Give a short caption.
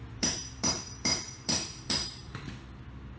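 Hammer blows ringing on metal.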